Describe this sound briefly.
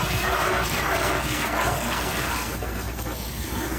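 Water from a kitchen faucet's pull-down sprayer pouring onto a potted plant's leaves and soil in a stainless-steel sink, growing louder and softer by turns as the stream moves.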